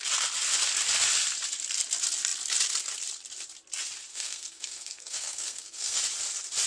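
Clear plastic bags crinkling and rustling as a big bag of small bagged diamond painting drills is handled and the little bags are spread out on a desk.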